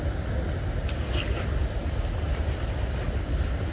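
Wind rumbling on the microphone over a steady rushing noise, with a few faint short high sounds about a second in.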